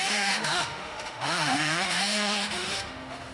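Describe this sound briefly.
Motocross dirt bike engines ridden hard, revving up and dropping back over and over as the bikes pass one after another.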